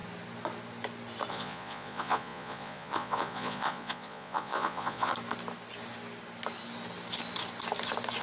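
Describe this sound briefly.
Wet slime mixture being stirred and worked in a blue plastic bowl: irregular sticky clicks and taps throughout.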